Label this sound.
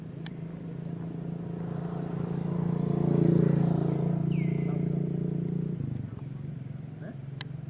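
vehicle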